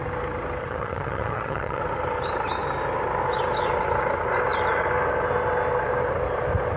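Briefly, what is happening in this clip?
A steady mechanical hum with a held tone, with small birds chirping now and then over it and gusts of wind buffeting the microphone.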